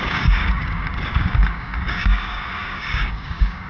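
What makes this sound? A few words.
wind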